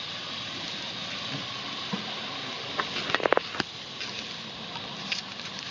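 Meat patties and sliced peppers and onions sizzling on a barbecue grill: a steady hiss, with a short cluster of sharp crackles about three seconds in.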